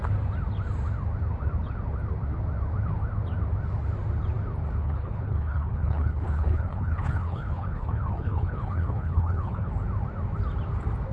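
Emergency vehicle siren in a fast yelp, the pitch sweeping up and down about four times a second, fading near the end, over a steady low rumble.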